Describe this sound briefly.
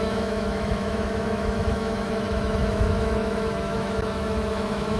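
DJI Air 2S quadcopter hovering close by, its four propellers giving a steady buzzing whine with a few slight shifts in pitch as it holds position.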